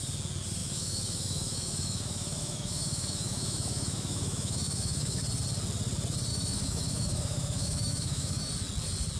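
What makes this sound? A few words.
insects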